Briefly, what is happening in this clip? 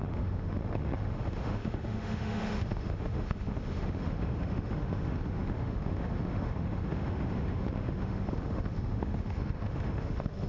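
DJI Phantom quadcopter's electric motors and propellers buzzing steadily in flight, heard from the camera slung beneath it, mixed with wind noise on the microphone.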